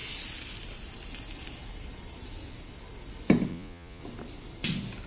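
Hot mustard oil with fried fenugreek seeds poured over cut radish and spices, sizzling with a high hiss that fades away over about three seconds. Two light knocks follow near the end.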